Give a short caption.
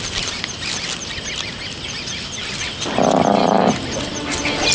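Lions calling.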